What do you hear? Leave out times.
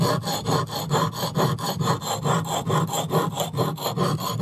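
Steel axe head being honed on a wet whetstone.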